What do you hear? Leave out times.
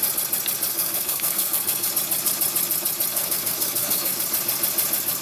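1979 Jensen #50 model steam engine running steadily, warmed up, with a fast, even beat from its piston and flywheel over a steady hiss of steam.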